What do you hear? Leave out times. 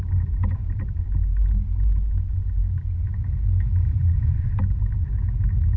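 Small fishing boat under way on choppy sea: a steady low rumble of its motor and hull running through the water.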